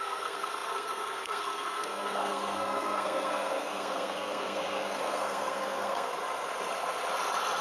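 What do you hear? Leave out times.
Balay T-8295 front-loading washing machine in a wash cycle, its drum turning with a steady mechanical hum.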